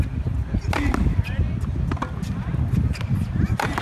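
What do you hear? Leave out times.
Tennis ball being struck by rackets and bouncing on a hard court during a rally.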